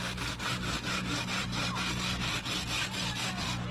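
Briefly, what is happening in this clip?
Screed board drawn back and forth in a sawing motion across freshly poured lean concrete.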